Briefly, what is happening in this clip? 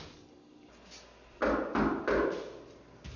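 Fist knocking on an apartment door.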